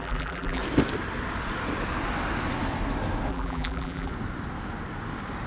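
A car passing on the road, its tyre and engine noise swelling and fading away, over a steady low wind rumble on the microphone. A short knock about half a second in.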